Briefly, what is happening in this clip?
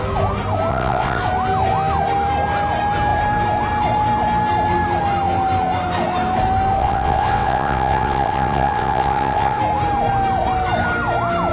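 Fire engine siren heard from inside the cab. It switches between a slow rising-and-falling wail and a fast warbling yelp.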